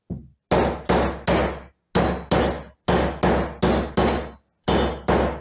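Mallet blows driving a mainshaft bearing into a heated gearbox inner casing: one light tap, then about a dozen sharp knocks in quick groups of two to four, two or three a second, each with a brief metallic ring.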